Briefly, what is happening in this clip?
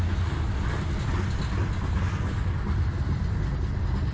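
Freight cars of a manifest train rolling past close by: a steady, loud noise of steel wheels on the rails, with many quick clicks as the wheels cross the rail joints.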